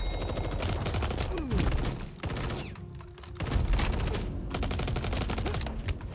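Rapid automatic fire from a toy foam blaster in two bursts of about two seconds each, with a short pause between them. A falling whine follows the first burst.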